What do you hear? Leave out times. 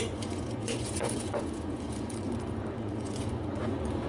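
Ceramic bowls and dishes clinking as they are handled and set down.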